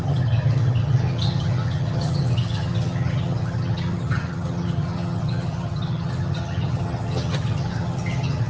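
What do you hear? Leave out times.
Aquarium filter running: a steady low hum with water trickling and dripping into the tank as a patter of small irregular drips.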